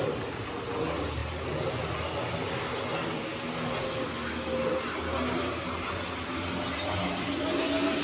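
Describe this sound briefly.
Tri-ang Hornby 00 scale model trains running on the layout, among them a Bo-Bo electric locomotive hauling illuminated coaches: small electric motors whine, with the pitch wavering, over a rumble of wheels on the track.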